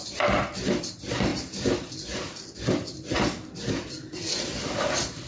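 Spoon stirring annatto seeds in fat inside a large aluminium pot: repeated scraping, rattling strokes against the metal, about two or three a second, at an uneven pace.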